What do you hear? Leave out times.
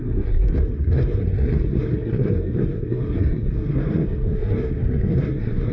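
A steady, loud low rumble of wind buffeting the microphone, over the roar of Yasur volcano's vent as it continuously spatters lava. No single big blast stands out.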